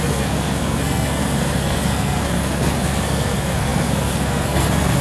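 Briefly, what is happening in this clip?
Steady outdoor din of a city construction site.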